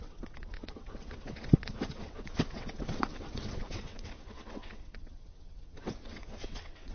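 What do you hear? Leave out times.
Footsteps and body movement of a search and rescue dog, picked up by a microphone worn on the dog.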